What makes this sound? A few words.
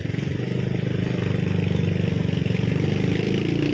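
motorcycle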